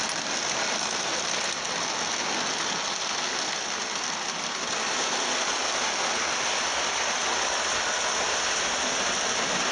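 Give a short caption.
Vintage Marx electric toy trains running on metal track: a steady whir of the motors with a continuous rattling clatter of wheels over the rails.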